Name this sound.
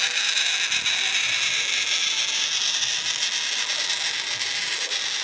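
gear motor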